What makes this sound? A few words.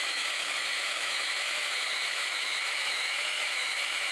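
power saw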